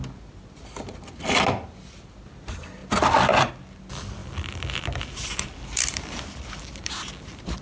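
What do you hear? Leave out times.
Small metal parts of an antique gasoline blowtorch being handled, unscrewed and set down on a metal checker-plate surface: scattered clinks and knocks with a few short scrapes, irregularly spaced.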